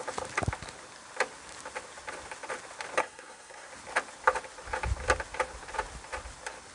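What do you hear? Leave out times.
Small irregular clicks and ticks of a nut being loosely threaded onto a sail-panel screw.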